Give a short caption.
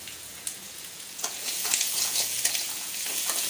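Sliced onions and chillies sizzling in hot oil in a metal kadai, stirred with a steel spoon that scrapes and knocks against the pan.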